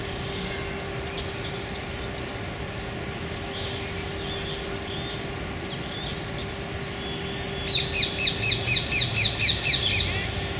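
A bird calls in a rapid series of about ten calls over roughly two seconds, each call falling in pitch, starting about two-thirds of the way in. Before that, a few faint calls come over a steady background hum.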